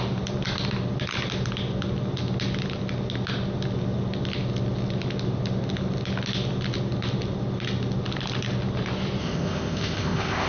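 White fluffy slime squeezed out of a piping bag, crackling and popping with irregular clicks over a steady low hum.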